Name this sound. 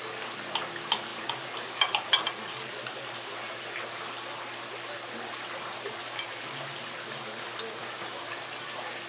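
cutlery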